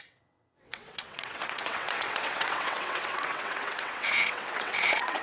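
Recorded audience applause for a show intro: a single click, then a second of silence, then clapping that starts about half a second in and slowly swells.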